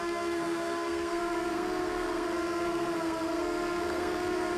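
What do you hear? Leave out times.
QAV250 mini quadcopter's brushless motors and propellers in flight, heard from its onboard camera.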